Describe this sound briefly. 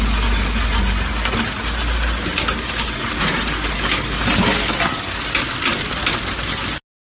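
Chain-type tongue depressor quality control machine running.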